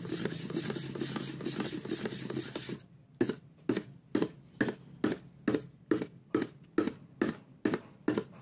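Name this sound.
paint stirring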